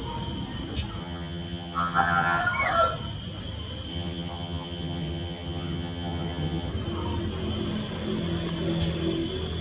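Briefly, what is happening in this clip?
Steady high-pitched drone of insects.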